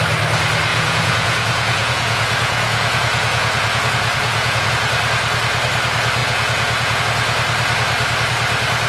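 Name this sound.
motorcycle engine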